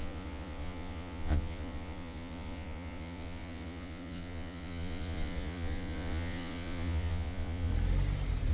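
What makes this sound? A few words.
car engine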